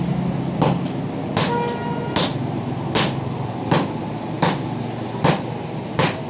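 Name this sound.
sledgehammer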